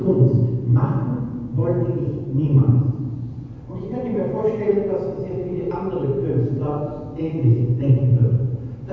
museum castle moyland, beuys archive
On the first floor of the castle inside one of the towers of the Museum Moyland. The sound of a video showing a podium discussion about art and provocation involving J. Beuys from 1970.
soundmap d - topographic field recordings, art places and social ambiences
Bedburg-Hau, Germany